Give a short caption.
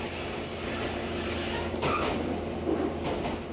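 Local train running on the Yahiko Line, heard from on board: wheels rolling over the rails with clatter and some squeal, over a steady hum.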